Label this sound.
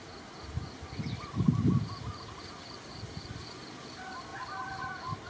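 cricket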